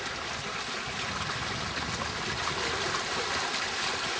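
Steady rushing wash of water and wind around a canoe sailing under a makeshift tarp sail.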